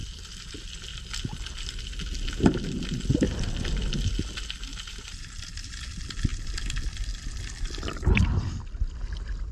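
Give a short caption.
Underwater sound picked up by a diver's camera: water sloshing and gurgling around it, with scattered sharp clicks and a few low surging swells.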